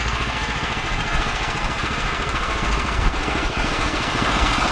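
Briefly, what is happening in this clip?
The engine of a Woodland Mills HM126 band sawmill running steadily.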